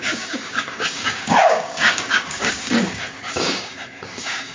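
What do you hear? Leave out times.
Staffordshire bull terrier panting rapidly while it plays at a beetle.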